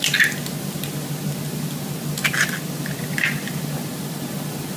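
An eggshell pulled apart by hand over a small ceramic bowl, with a few light cracking clicks near the start. A few more faint clicks and taps follow, about two and a half and three and a half seconds in.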